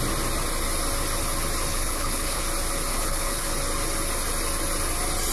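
Steady hiss with a faint low hum underneath, unchanging throughout.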